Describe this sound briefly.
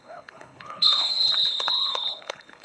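Referee's whistle.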